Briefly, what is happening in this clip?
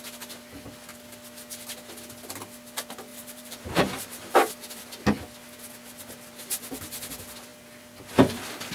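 Paintbrush rubbing thick black paint onto a metal bucket, short scraping strokes with scattered light knocks.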